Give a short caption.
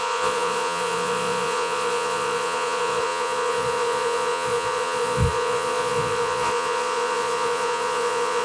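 Wood lathe running with a steady whine while a hand-held turning chisel cuts the spinning cedar and blue-epoxy pen blank.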